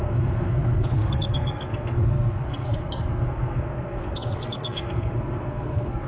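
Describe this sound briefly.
Bald eagles giving alert calls.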